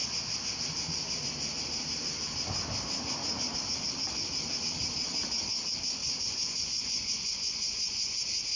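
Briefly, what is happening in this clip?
A steady, high-pitched chorus of insects, pulsing rapidly.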